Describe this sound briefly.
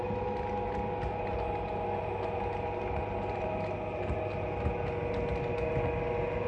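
Model railway Class 92 locomotive hauling sleeper coaches along the track: a steady whine with faint clicking from the wheels on the rails.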